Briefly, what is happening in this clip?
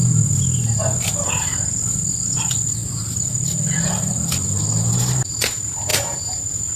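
A steady, high-pitched insect drone with scattered sharp clicks throughout; the clicks are the loudest sounds.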